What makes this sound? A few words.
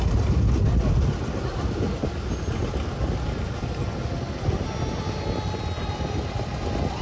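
fire truck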